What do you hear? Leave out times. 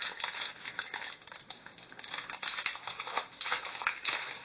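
Trading cards and a foil card-pack wrapper being handled.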